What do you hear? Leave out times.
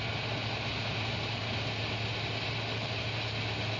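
Sugarcane harvester at work with its cane-haulout tractor alongside: a steady low diesel drone under a continuous mechanical rush of the machinery.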